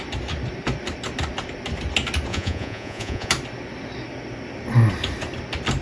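Typing on a computer keyboard: irregular key clicks as an email address is entered.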